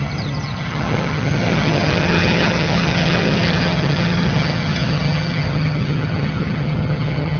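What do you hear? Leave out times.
Boeing 737-500's two CFM56-3 turbofan engines at takeoff thrust during the takeoff roll and liftoff.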